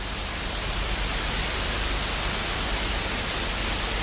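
Television static: a steady, even hiss of white noise with a low hum beneath it, growing a little louder over the first second.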